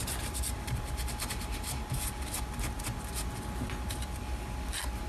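Fingers handling a wad of tissue paper at a steel tailstock barrel: soft rustling with many faint, light clicks and ticks.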